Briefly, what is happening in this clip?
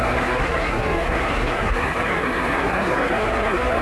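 Four Pratt & Whitney PW4056 turbofans of a Boeing 747-400 on final approach to land.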